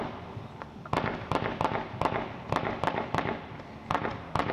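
Fireworks going off: a quick, irregular string of sharp bangs, about two or three a second.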